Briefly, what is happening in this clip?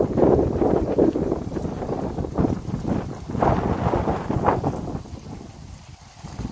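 Wind buffeting a handheld phone's microphone.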